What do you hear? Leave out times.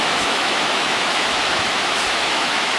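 Surf breaking on a sandy beach.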